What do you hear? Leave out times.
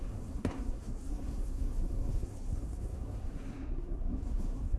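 Dry-erase marker rubbing across a whiteboard in short writing strokes, over a steady low room hum.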